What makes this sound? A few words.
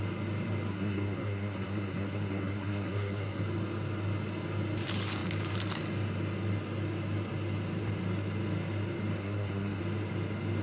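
frying food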